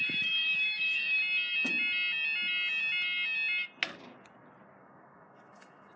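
UK level crossing audible warning alarm sounding a rapidly alternating two-tone wail while the barriers come down, cutting off suddenly about four seconds in with a sharp knock once they are lowered. After that only a faint hiss remains.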